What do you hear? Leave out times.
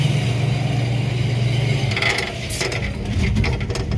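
Backyard roller coaster climbing its lift hill.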